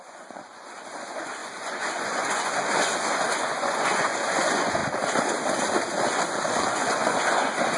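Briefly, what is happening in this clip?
Plastic sled hissing and scraping as it is pulled over packed, crusty snow, a steady rushing noise.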